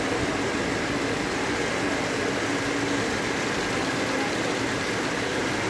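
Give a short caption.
High-speed needle loom weaving narrow tape, running with a loud, steady, dense mechanical clatter and a faint steady high tone.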